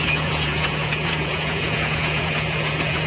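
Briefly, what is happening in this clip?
Heavy diesel engines of a dump truck and a bulldozer running steadily.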